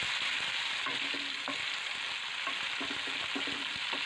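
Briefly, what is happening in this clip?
Sliced onions, chopped tomatoes and green chillies sizzling in hot oil in a metal karahi as they are stirred. A steady sizzle runs throughout.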